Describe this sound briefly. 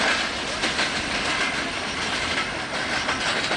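Broad-gauge passenger coaches of a train rolling past, wheels clattering over the rail joints in a steady clickety-clack.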